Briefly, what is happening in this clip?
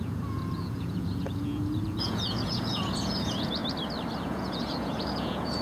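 Male pied flycatcher singing: phrases of quick, high notes repeated with short pauses, over a steady low background rumble.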